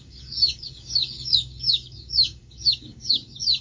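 Chicks peeping off-screen: a rapid, unbroken run of high, falling peeps, several a second.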